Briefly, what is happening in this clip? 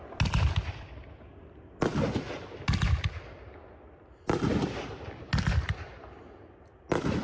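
A 500-gram consumer firework cake, the '76 Pro Line 12-shot Green Dahlia, firing its shots one after another.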